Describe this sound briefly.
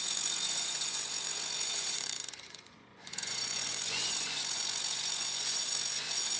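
Corded rotary hammer drill boring down through a 12-inch concrete dock pile with a long masonry bit, hammering steadily with a high whine.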